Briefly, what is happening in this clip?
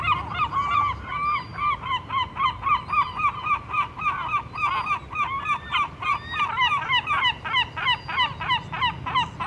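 Gulls calling over and over.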